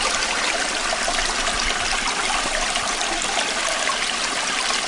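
Steady hiss with faint scattered ticks, sounding like running water.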